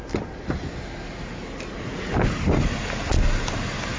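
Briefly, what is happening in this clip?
Someone getting into the driver's seat of a 2017 Toyota Camry: a low steady rumble.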